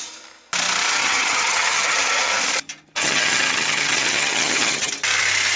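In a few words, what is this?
power tool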